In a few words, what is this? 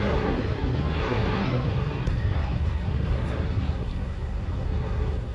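engine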